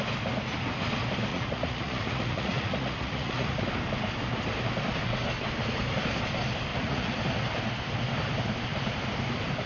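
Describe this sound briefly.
Electric freight train of container wagons passing.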